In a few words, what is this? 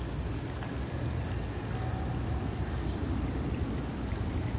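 cricket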